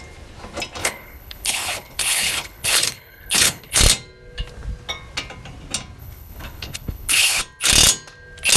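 Milwaukee cordless impact wrench hammering in several short bursts, driving the 17 mm caliper bracket bolts tight.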